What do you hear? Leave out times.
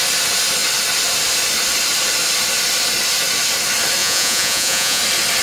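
Plasma cutter cutting steel plate.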